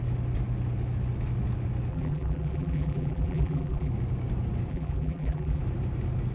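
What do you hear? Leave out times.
Steady engine and road drone heard from inside a vehicle cruising on a highway, a constant low hum under even road noise.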